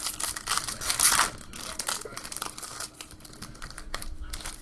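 Foil wrapper of a hockey card pack crinkling and tearing as it is opened by hand, loudest about a second in, then a run of shorter crackles as the wrapper is handled.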